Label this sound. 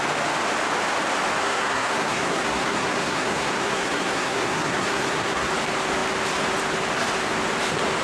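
background noise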